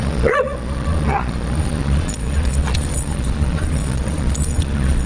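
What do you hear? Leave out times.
Dogs wrestling in play, with short high yips.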